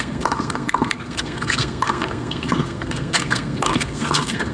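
Small rubber handball bouncing off concrete pavement and a brick wall during a rally: a string of sharp, irregularly spaced smacks, some with a short hollow ring.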